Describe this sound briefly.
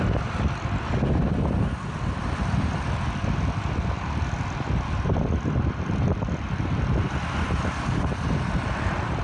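Traffic and wind noise from riding through city traffic: a constant rough rumble of engine and wind buffeting the microphone.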